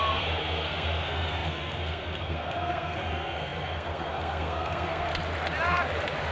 Şişli/Istanbul Province, Turkey - Galatasaray Türk Telekom Arena
Seyrantepe a great Saturday evening I came to the Turk Telekom Arena Stadium. Galatasaray – Gençlerbirliği match I started to save during the ambiance on the inside. This is really a very noisy place. To lower than -20 decibels during registration had preamfi. It was extremely large and splendid interior acoustics.
P. S. Galatasaray defeated the first half while the second half 0-2. 3-2 in the state to have brought. Listen to recordings that were recorded in the moments where the score to 2-2.